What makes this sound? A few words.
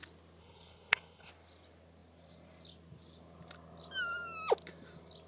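animal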